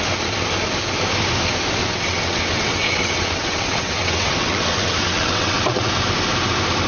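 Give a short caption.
Purpose-built last-making belt sanding machine running steadily, its coarse 24-grit, 3-inch belt grinding away the wood at the front of a wooden shoe last.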